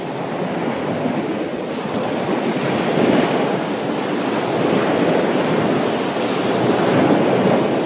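Small waves washing onto a sand and pebble shore: a steady wash of surf that swells gently about two and a half seconds in and again near the end.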